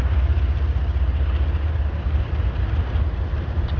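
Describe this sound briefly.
Freight train of double-stack container cars rolling past close by: a loud, steady rumble of steel wheels on the rails.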